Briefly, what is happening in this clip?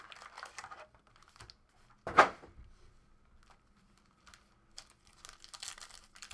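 Cellophane shrink wrap and trading-card pack wrappers crinkling and tearing as packs are opened by hand, in irregular rustling bursts.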